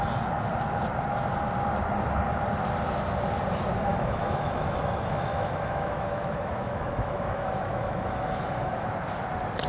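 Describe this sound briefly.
Steady rumble of road traffic on a highway bridge.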